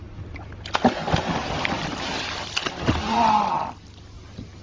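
Violent splashing and churning of water at the surface beside a boat, starting about a second in and lasting some three seconds, as a hooked fish thrashes there.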